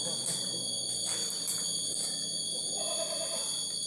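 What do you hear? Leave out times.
A steady high-pitched insect drone of several shrill tones held throughout.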